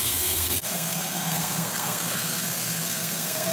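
Water draining from a filled sink down through the brass tailpiece and PVC P-trap, a steady rushing hiss, as the drain is tested for a leak. The sound changes abruptly about a second in.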